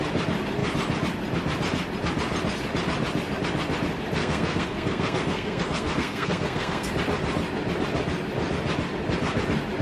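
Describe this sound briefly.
A loaded freight train of BOXN-HL open steel wagons rolling past close by at speed, with a steady dense clatter and rumble of wheels over rail joints.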